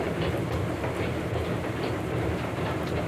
Park Ave, New York, NY, USA - An Escalator at Grand Central
Sound of an escalator at Grand Central.